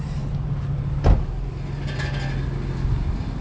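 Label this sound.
car door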